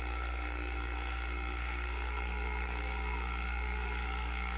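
KOTLIE 3-in-1 capsule coffee maker brewing a K-cup, its pump running with a steady low hum.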